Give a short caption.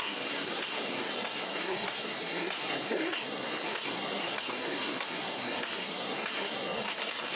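Large agricultural rain gun sprinkler spraying water under pump pressure: a steady rushing hiss of the jet.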